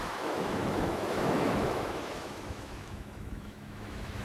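Small waves breaking and washing up a sandy beach, swelling about one and a half seconds in and ebbing away, with wind buffeting the microphone.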